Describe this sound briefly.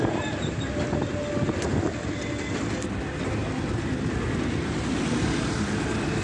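Motorcycle engine running steadily close by, a continuous low rumble with road and wind noise, and faint voices in the background.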